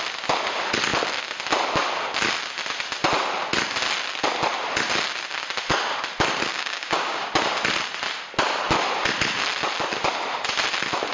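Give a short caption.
Aerial fireworks going off overhead.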